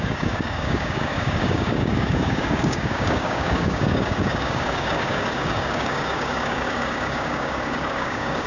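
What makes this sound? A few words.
truck engine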